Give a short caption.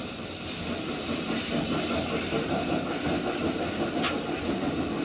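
Steam train running along the track: a steady rumble with steam hiss from a small Prussian T 3 tank locomotive.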